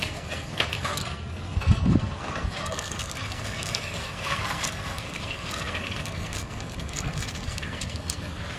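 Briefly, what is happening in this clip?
Motorised Lego trains running on plastic track: a steady mechanical rattle of gears and wheels with many small irregular clicks.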